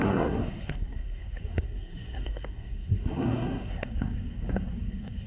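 Underwater ambience picked up by a camera in open water: a steady low water rumble with scattered short clicks and two swelling rushes of water, about a second long each, near the start and a little past the middle.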